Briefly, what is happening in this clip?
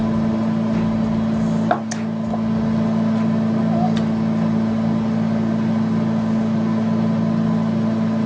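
A steady mechanical hum.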